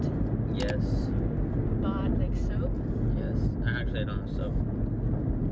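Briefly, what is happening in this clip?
Steady low rumble of road and engine noise inside a moving car's cabin, with a woman's voice talking over it at intervals.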